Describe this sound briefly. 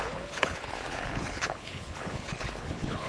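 Indistinct high-pitched children's voices calling over a steady outdoor hiss.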